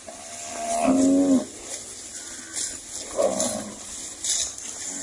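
Zebu cattle of a moving herd mooing faintly: three calls, a long one about half a second in, another around the middle, and a short one near the end.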